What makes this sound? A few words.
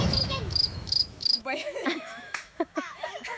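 insect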